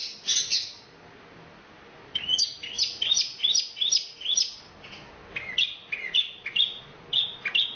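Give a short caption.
Long-tailed shrike singing: phrases of quick, sharp chattering notes broken by short pauses.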